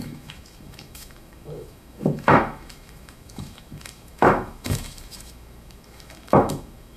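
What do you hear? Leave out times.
Small glass jars knocking on and being set down on a newspaper-covered table.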